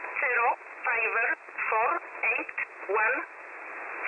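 Numbers station E11 on 7850 kHz shortwave: a voice reading coded digits in English, about five short words, heard through a radio receiver that cuts out the low and high ends, with steady receiver hiss between the words.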